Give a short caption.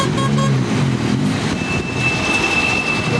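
Blackpool Boat Car 600 tram running past on a curve, its motors and wheels sounding on the rails with a low pitch that rises and falls.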